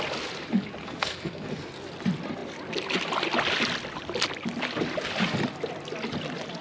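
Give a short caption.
A small inflatable dinghy being rowed: water splashing and lapping around the oars and hull in irregular strokes.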